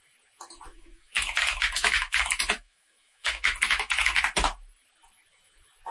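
Typing on a computer keyboard in two quick runs of keystrokes, each a little over a second long.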